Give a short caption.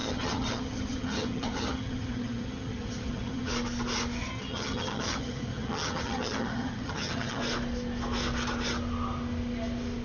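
Ink pen scratching short strokes on sketchbook paper.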